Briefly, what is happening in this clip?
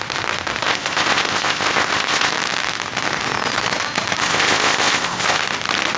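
Strings of firecrackers going off nonstop, a dense rapid crackle of sharp bangs.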